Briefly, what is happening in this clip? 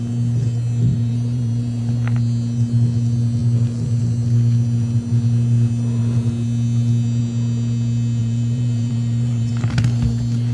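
Steady low electrical hum.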